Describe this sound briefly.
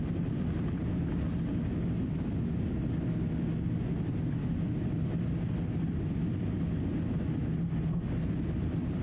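Cabin noise inside a Boeing 787-8 taxiing, heard from a seat over the wing: a steady low engine rumble and hum with no rise in power.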